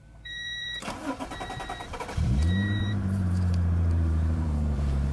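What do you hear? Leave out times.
Dashboard warning chime beeping in a steady repeating pattern.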